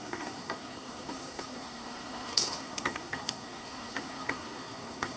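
Off-road trial vehicle's engine running low and steady, with irregular sharp clicks throughout, the loudest about two and a half seconds in.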